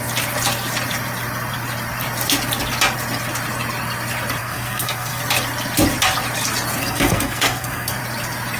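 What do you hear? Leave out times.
Kitchen faucet running steadily into a stainless steel sink while an African grey parrot bathes under the stream, with sharp splashes and spatters as it flaps and shakes its wet feathers.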